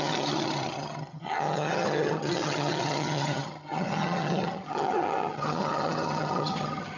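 Tiger roaring: a run of calls with brief breaks between them, cut off abruptly near the end.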